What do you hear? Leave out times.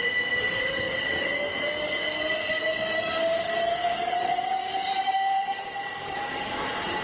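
Class 387 Electrostar electric multiple unit accelerating away from a platform. Its traction motor whine rises smoothly and steadily in pitch as it picks up speed, over a steady high-pitched whine and rolling noise.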